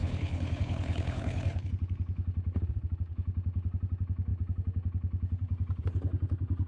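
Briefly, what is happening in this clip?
Kymco Maxxer quad's single-cylinder engine running as it is ridden over a rough trail, the throttle opening and easing off again and again.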